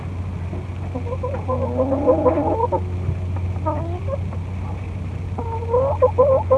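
Chickens clucking: a bout of short, repeated clucks about a second in, then a denser, louder run of clucks near the end, over a steady low hum.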